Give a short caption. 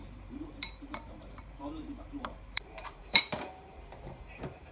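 Metal spoon clinking against a glass bowl while stirring chicken pieces in a marinade.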